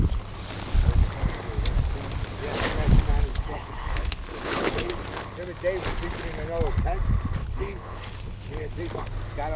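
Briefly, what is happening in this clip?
Instant dome tent being handled: its fabric rustling and crinkling, with repeated low thumps as the folded tent and its frame are moved about.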